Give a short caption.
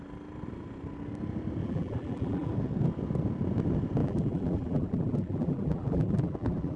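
Royal Enfield Himalayan's single-cylinder engine and wind rush on the move.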